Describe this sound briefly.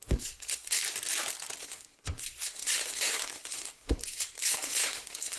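Foil trading-card pack wrappers (2019-20 Panini Prizm) crinkling and tearing as they are handled and opened by hand.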